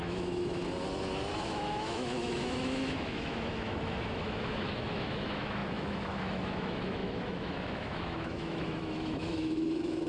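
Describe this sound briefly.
1990 Yamaha Banshee ATV's parallel-twin two-stroke engine running under way on a dirt track. It mostly holds a steady pitch.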